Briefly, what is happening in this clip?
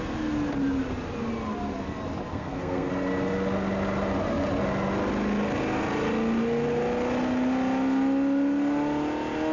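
Shelby Mustang GT350R's 289 V8 at race pace, heard from inside the cockpit.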